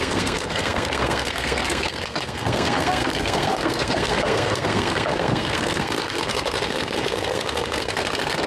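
Many paintball markers firing at once: a dense, unbroken crackle of rapid pops, several shots every second.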